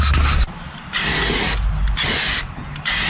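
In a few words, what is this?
spray paint can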